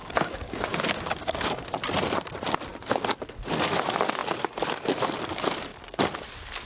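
Dry sticks and twigs crackling and snapping underfoot as they are stomped down into a raised garden bed over cardboard, a dense run of rapid cracks that thins out toward the end.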